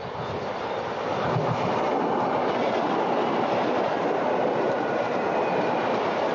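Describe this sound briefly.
Belgian SNCB classic electric multiple unit ("klassiek motorstel") passing close by on the line, wheels running on the rails.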